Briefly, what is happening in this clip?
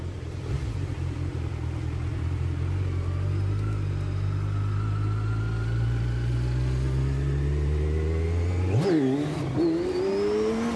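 Kawasaki Z1000's inline-four engine on its stock exhaust, heard from the rider's seat.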